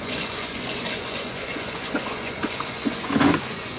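Water running steadily from an outdoor tap.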